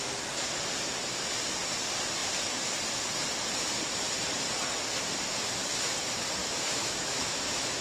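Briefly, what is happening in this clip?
Propeller wash churning behind a large car ferry's stern: a steady, loud rush of turbulent water.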